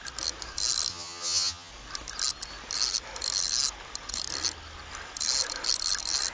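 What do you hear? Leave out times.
Fishing reel whirring and clicking in irregular short bursts while line is worked against a hooked catfish putting up a fight.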